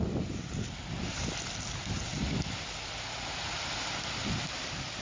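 Wind buffeting the microphone over a steady hiss of broken river ice floes moving and pressing along the bank during the spring ice breakup.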